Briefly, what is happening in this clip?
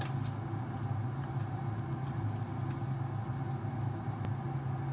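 Squid frying in hot oil, with scattered crackles and pops over a steady low mechanical hum.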